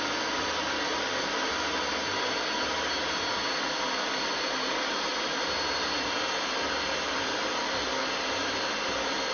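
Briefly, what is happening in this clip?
Electric stand mixer running steadily, beating cake batter in its bowl.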